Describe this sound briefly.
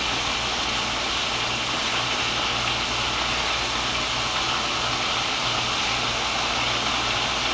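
Breaded sirloin steak frying in hot oil in a cast-iron skillet: a steady sizzle, with a low hum underneath.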